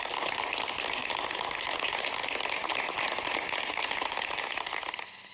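Many hands clapping together in a dense, irregular patter over a steady, rapidly pulsing high chirp like crickets; the clapping fades about five seconds in, leaving the chirping alone.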